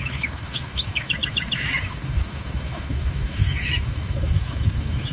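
Steady high-pitched insect drone, with wind rumbling on the microphone and a short run of quick chirps about a second in.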